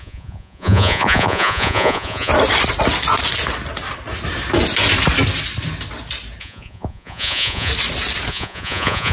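Excited basset hound scrambling and running about on a hardwood floor and rug, its paws and claws clattering in quick knocks, mixed with the dog's own noises. The commotion starts suddenly about half a second in, with its loudest knocks at the start and a short lull a couple of seconds before the end.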